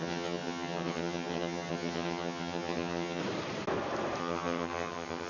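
Steady, loud rush of wind buffeting the microphone over choppy, breaking sea water.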